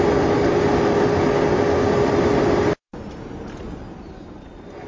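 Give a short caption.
Steady engine and road noise of a moving vehicle heard from on board, with a constant droning hum.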